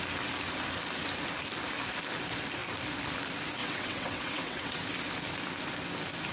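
Marinated chicken pieces sizzling steadily in hot oil in a wok as they fry on their second side, a constant fine crackle.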